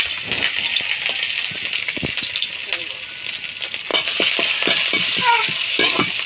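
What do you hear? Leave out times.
Chilli and garlic sizzling in hot oil in a metal kadhai, with a steel ladle stirring and scraping against the pan in frequent sharp clicks.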